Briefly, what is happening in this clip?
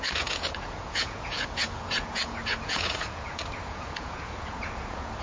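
Steel knife blade (Glock FM 78 field knife) scraped down a ferrocerium rod in about a dozen short, rasping strokes, some in quick clusters, to strike sparks.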